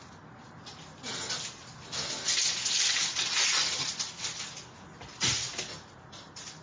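A 2023-24 Upper Deck Synergy hockey card pack's wrapper crinkling as it is torn open and pulled off the cards, heaviest from about one and a half to three and a half seconds in. A single sharp knock follows, from the cards or pack meeting the table.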